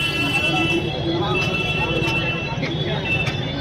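Crowd of people talking at once in a busy street, with traffic rumble underneath and several steady high-pitched tones held over the chatter, some lasting about a second.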